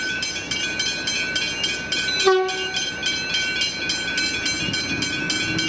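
Hybrid level crossing bells ringing rapidly and steadily, about four strikes a second, while the crossing is active. About two seconds in comes a short horn toot, lasting about half a second, from the approaching train.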